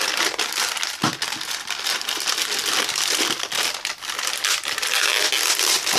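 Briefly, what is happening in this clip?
Clear plastic bag crinkling and rustling close to the microphone as it is handled and opened.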